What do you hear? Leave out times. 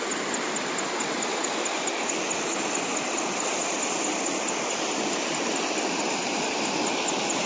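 Floodwater rushing steadily over the broken slabs and rubble of a washed-out bridge, an even, continuous rush.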